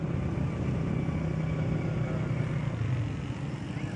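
Motorcycle engine running at a steady cruise while riding, a low drone under wind and road noise.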